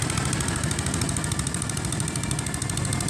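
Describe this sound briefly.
Small vintage Énergic tractor's engine running steadily under load as it pulls a plough through the soil, with a fast, even beat of exhaust pulses.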